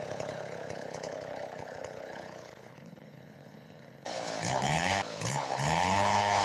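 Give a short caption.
Stihl two-stroke chainsaw revving up and down in quick blips.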